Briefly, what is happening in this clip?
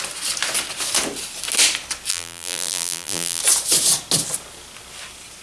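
All-weather tape being pulled off the roll in rasping strips and torn, with the plastic door vapor barrier crinkling and crackling as it is pressed flat. The sounds come as irregular sharp clicks and crackles with several longer rasps.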